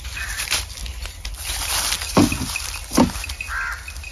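Two dull knocks about a second apart as a brick is handled on the mud-sealed lid of a cooking pot buried in the ground.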